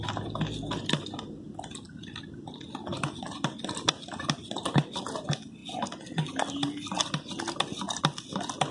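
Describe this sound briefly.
A dog licking and lapping liquid from the neck of a plastic bottle: a rapid, irregular run of wet tongue clicks and slurps.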